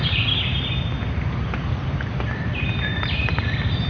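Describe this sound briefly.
Yellow-vented bulbul nestlings begging at the nest.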